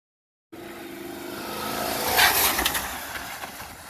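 Mitsubishi Delica L400 van with a swapped-in Toyota/Lexus 1UZ-FE VVTi V8 driving past with its exhaust fitted, super quiet. The sound cuts in under a second in, builds to a peak about two and a half seconds in as the van passes, then fades as it moves away.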